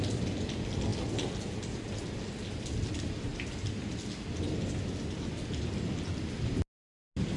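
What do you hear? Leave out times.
Rain falling steadily, with single drops heard, under a thunderstorm.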